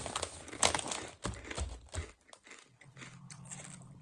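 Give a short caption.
A person biting into and chewing a thick kettle-cooked potato chip.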